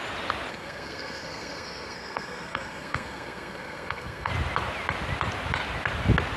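Small hatchet, a Hultafors Classic Trekking, chopping into a wooden spoon blank with short, light strokes to cut a V-notch. Three sharp knocks come about two seconds in, then a steady run of about three knocks a second.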